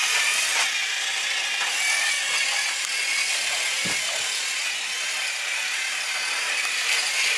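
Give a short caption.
Battery-powered Fisher-Price TrackMaster Thomas toy engine running along plastic track: the steady high whirr of its small electric motor and gears.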